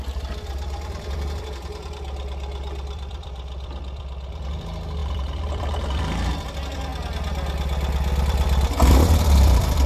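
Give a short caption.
2023 Ural Gear Up sidecar motorcycle's air-cooled flat-twin engine, just warmed up from a cold start, being ridden.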